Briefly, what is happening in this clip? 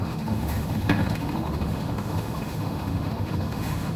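Goat trotters cooking down in their spiced masala in a pot, faintly simmering and sizzling.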